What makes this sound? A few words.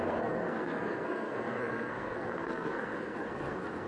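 electric scooter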